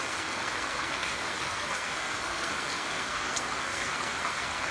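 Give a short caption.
Steady rain falling, an even hiss with scattered individual drops ticking through it.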